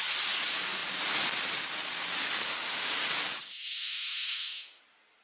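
A rough, steady hiss for nearly four seconds, then a brighter, thinner hiss that fades out about four and a half seconds in.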